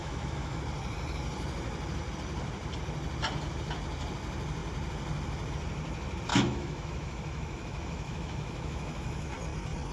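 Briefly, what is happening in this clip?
Heavy construction machine's engine running steadily.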